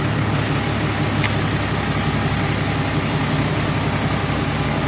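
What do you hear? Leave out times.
Vehicle engine and road noise heard from inside the cab of a slowly driving pickup truck.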